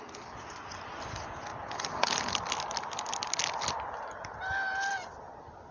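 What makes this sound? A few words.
goose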